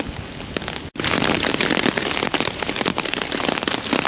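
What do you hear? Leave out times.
Heavy rain pelting a tent's fabric in a dense patter of drops.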